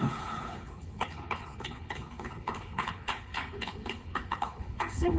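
A breath blowing out birthday candles, then a few people clapping in a steady rhythm of about three to four claps a second, heard from a film soundtrack over the screening's loudspeakers; voices come in near the end.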